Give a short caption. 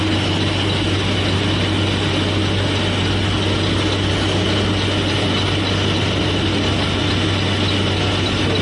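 Single-head edge milling machine running steadily, its milling head cutting a bevel along the edge of a steel plate: a constant machine noise over a steady low hum.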